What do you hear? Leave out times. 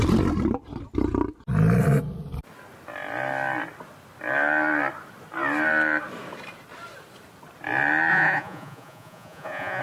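Tigers roaring and growling in a series of loud, irregular calls.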